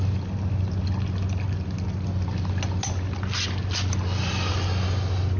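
Water trickling over a steady low hum, with a sharp click about two and a half seconds in and a couple of brief scrapes just after.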